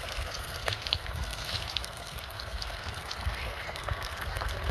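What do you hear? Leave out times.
Vermicelli-coated potato patties frying in hot oil in a kadhai: a steady sizzle with scattered pops and crackles, a few of them sharper. The patties are browning, near done.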